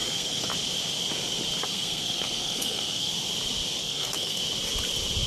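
Forest insects shrilling in a steady, high-pitched drone. A few faint clicks of footsteps on the rocky ground, with a louder scuff near the end.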